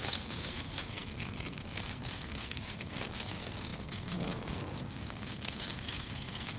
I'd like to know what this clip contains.
Soundscapes > Urban
leaves crunching
Recorded with Tascam DR-07X